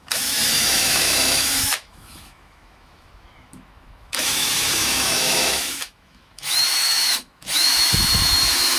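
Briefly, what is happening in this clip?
Cordless drill running in short bursts, about seven in all, boring a row of holes through a pine strip.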